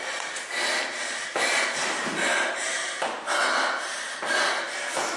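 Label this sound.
exercise noise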